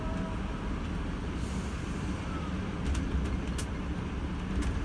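Mercedes-Benz Travego coach driving, heard from the driver's cab: a steady low engine and road rumble. There is a brief hiss about two seconds in and a few sharp clicks or rattles about three to five seconds in.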